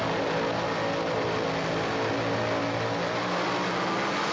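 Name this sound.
race car engine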